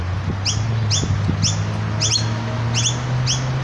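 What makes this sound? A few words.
bird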